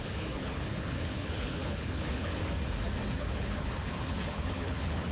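Freight train of tank wagons rolling past close by: a steady, heavy rumble of wheels on the rails, with a thin high whine held throughout.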